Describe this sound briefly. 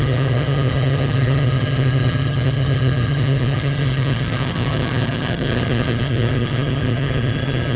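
Motorcycle engine running steadily at cruising revs while riding, with wind and road noise over it.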